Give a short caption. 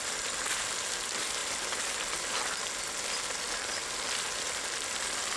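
Chopped tomatoes sizzling in a wide wok over a propane gas burner.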